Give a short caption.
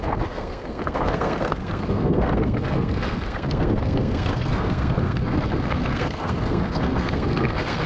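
Mountain bike rolling fast down loose rocky scree: the tyres crunch and rattle over stones and the bike clatters continuously, with wind rushing over the microphone.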